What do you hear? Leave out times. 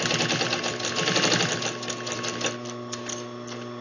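Industrial sewing machine stitching a seam through folded fabric and batting in two runs of rapid, even needle strokes.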